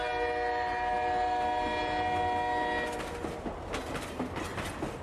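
A train horn sounds one steady chord for about three seconds, then gives way to the clickety-clack of train wheels over rail joints.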